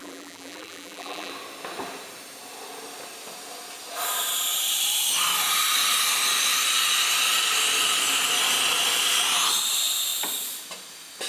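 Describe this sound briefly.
Automatic tool-change spindle of a JCUT 1330 CNC wood router.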